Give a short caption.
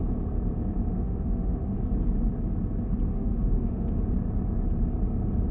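Car driving along a road.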